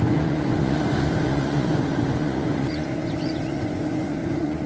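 A steady low engine drone, like a distant motorboat, with a constant pitch over a wash of wind and water. A few faint short high chirps come about three seconds in.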